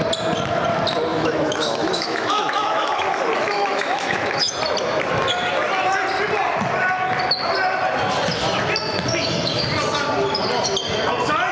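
A basketball being dribbled and bouncing on a hardwood court, with many short knocks and clicks from the play. Players' and spectators' voices mix in throughout, echoing in a large gym.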